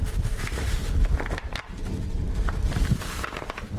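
Crinkly rustling and crackling of handling while flour is poured into a mixing bowl, over a low rumble of rubbing close to the microphone.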